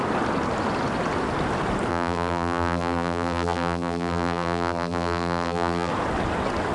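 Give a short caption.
Shallow mountain stream water running steadily over rocks.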